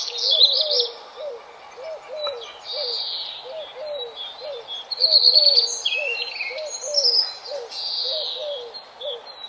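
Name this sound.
bird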